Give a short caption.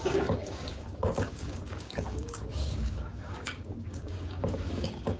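Close-miked chewing and wet mouth smacks of a person eating soft khichuri and egg curry by hand, with short sharp clicks scattered through.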